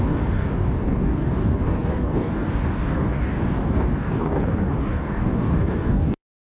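Steady road and wind noise from a moving vehicle, heaviest in the low end, cutting off suddenly near the end.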